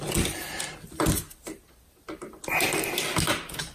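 Light clicks and knocks of hard plastic and metal parts being handled and fitted as the front sway bar goes onto a Losi 8ight-T truggy's suspension, with a few sharper clicks spread through.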